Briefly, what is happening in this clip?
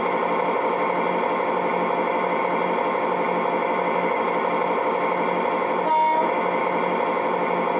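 Model Class 41 Warship diesel sound from a DCC sound decoder, played through the loco's small onboard speaker.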